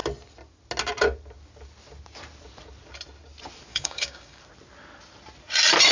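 Light clicks and knocks as a small circuit board is lifted out of an amplifier housing and handled. Near the end, the amplifier's heavy aluminium cover gives a loud metal clatter lasting well under a second as it is moved.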